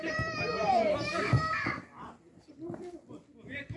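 A child's high-pitched voice calls out outdoors for about two seconds, with one sharp thump about one and a half seconds in, then fainter voices further off.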